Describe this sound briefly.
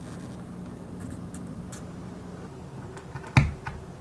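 A mallet striking a metal leather punch or pricking iron held against a leather strap: one knock.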